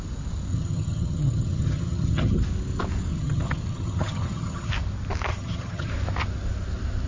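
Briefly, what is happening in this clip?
Outdoor ambience.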